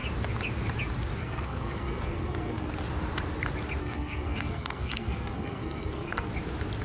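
Small wet clicks and smacks of a baby macaque suckling milk from a bottle, over a steady high insect drone and a low rumble.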